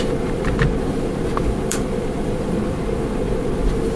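Light clicks and taps of a small paintbrush against a plastic watercolour palette while paint is mixed in it: a few at the start, one on its own midway, and a quick cluster near the end, over a faint steady room hum.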